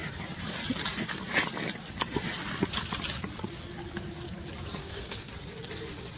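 Irregular rustling and crackling of dry leaves and soil being scratched, in short uneven bursts.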